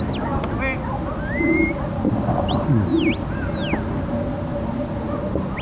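Shepherd's whistle commands to a working Border Collie: a run of sharp whistled notes that sweep up and down, some held for about half a second, with a quick warbled trill about a second in and short rising blips near the end.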